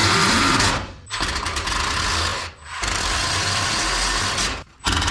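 Cordless Milwaukee M18 Fuel impact driver running self-tapping screws into a steel garage door panel, in four runs of about one and a half to two seconds each, broken by short pauses.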